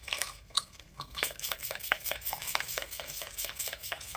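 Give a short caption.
Close-up chewing with many quick, irregular clicks and crunches.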